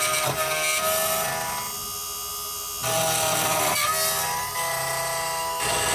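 SEC-E9 automatic key machine cutting a Honda H003 key blade, its spindle motor and end-mill cutter running with a steady whine. The whine drops for about a second near the middle as the cutter's load changes, then comes back, with a couple of sharp clicks.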